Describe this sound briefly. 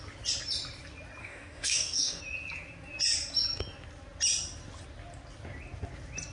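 Otters chirping.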